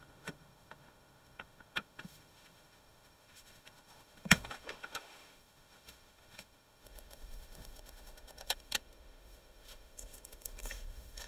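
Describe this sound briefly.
Wrench and metal fittings clinking as the brake lines and master cylinder are unbolted from a 1987 Corvette, in many quick, irregular metallic clicks.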